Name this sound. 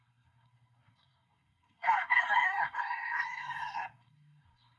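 rooster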